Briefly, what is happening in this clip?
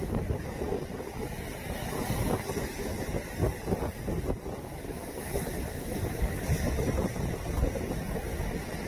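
Wind buffeting the microphone over the constant rush of large lake waves breaking against a concrete seawall.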